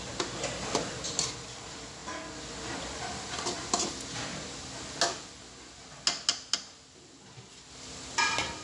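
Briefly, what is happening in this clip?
A metal spoon stirs and scrapes chicken pieces in an aluminium wok, clinking often against the pan over the sizzle of the meat frying in soy sauce. It goes quieter briefly.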